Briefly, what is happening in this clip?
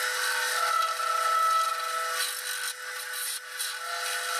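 Axminster wood lathe switching on and running with a low hum.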